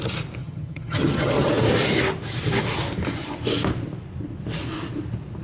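Paper pages of a large hardcover book rustling as they are turned and handled, in several soft bursts, with a short sharp knock about three and a half seconds in.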